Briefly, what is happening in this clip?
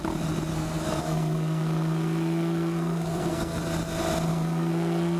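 Porsche 996 flat-six engine with a muffler bypass exhaust, loud, accelerating through the gears.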